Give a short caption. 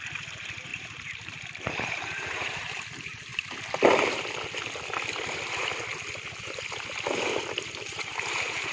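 Water running steadily down a mud channel into a wicker basket, with small puti fish splashing in it. Now and then a sharp knock or clatter as fish are scooped out with a plastic colander and tipped into a plastic crate.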